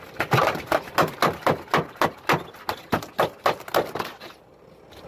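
A landed yellowfin tuna beating its tail against the boat's deck under a burlap sack: a fast run of sharp knocks, about four a second, that stops about three and a half seconds in.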